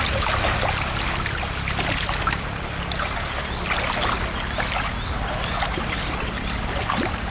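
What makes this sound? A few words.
water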